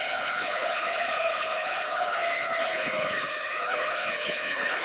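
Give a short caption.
Several 1/8-scale nitro on-road RC cars' small two-stroke glow engines running at high revs together, a layered high whine that rises and falls as they are throttled through the corners.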